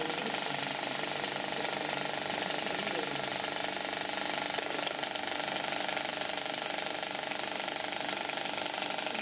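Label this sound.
film projector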